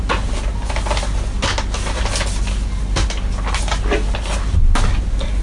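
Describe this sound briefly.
Paper and card rustling and crinkling as printed leaflets and a booklet are handled and leafed through, with a few sharper taps and clicks.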